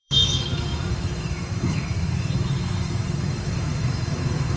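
Steady low outdoor background rumble. It drops out completely for an instant at the start, and a few faint high-pitched chirps follow soon after.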